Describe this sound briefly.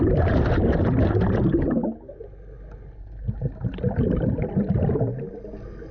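Scuba diver breathing through a regulator underwater.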